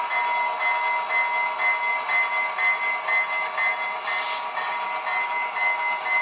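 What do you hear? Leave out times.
HO-scale F40PH-2D model's ESU LokSound decoder playing a diesel locomotive's engine running through its small speaker, with two short hisses of air.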